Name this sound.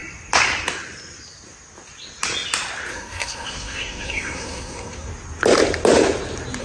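hand clap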